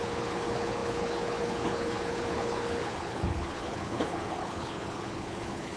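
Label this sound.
fan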